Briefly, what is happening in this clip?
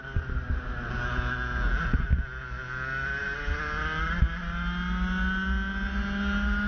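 Racing kart engine heard onboard, its revs climbing along the straights and falling away when the driver lifts for the corners, over wind rumble on the microphone.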